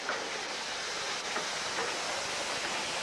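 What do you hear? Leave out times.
A small 2 ft gauge Decauville 0-6-0T steam tank locomotive, built in 1920, arriving with its coaches: a steady hiss of steam with irregular clicks and knocks from the wheels over the rail joints as the train rolls past.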